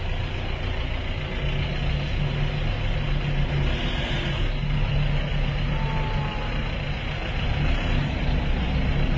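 Safari jeep's engine running, heard from inside the vehicle as a steady low drone, a little stronger in the middle.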